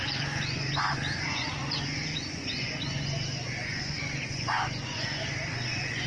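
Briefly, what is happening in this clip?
Outdoor bird chorus: many birds chirping and twittering without a break.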